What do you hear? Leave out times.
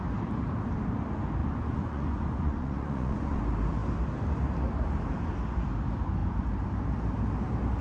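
Steady city street traffic noise, an even rumble of cars with no single event standing out.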